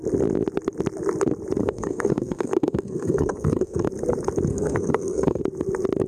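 Muffled underwater sound picked up by a submerged camera: a steady low rumble of moving water with irregular crackling clicks throughout.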